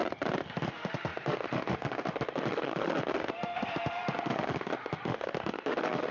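Aerial firework shells bursting in a dense barrage, with bangs following each other several times a second without a break.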